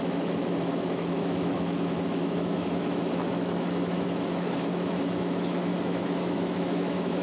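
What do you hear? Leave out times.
Car driving along a gravel road: a steady hum of engine and tyre noise on loose gravel.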